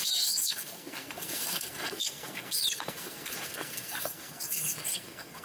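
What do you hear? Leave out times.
Baby macaques giving several short, high-pitched squeals as they tussle. Dry leaves rustle and crackle underneath.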